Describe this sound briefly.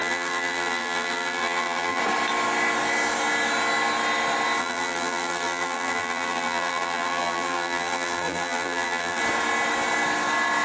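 Hydraulic surface grinder running.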